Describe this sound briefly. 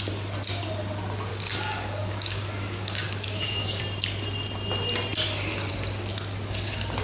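Wet squishing and sticky clicks of rice and kadi being mixed and scooped by hand on a steel plate, with mouth sounds of eating, over a steady low hum.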